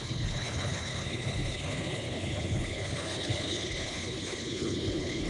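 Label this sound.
aerosol can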